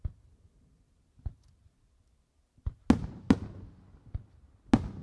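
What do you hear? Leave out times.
Aerial firework shells launching and bursting.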